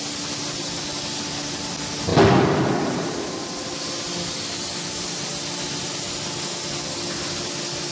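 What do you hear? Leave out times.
5-tonne electro-hydraulic close-die forging hammer striking a hot blade blank in the die.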